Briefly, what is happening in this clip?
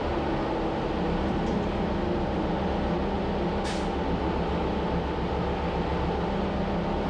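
A Cummins ISL9 diesel engine and Allison transmission of a New Flyer Xcelsior XD40 transit bus running under way, heard inside the cabin with road noise.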